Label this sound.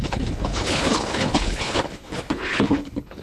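wind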